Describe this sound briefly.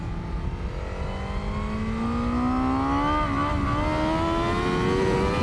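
2021 Honda Fireblade SP's inline-four engine at track speed, heard onboard: the engine note rises.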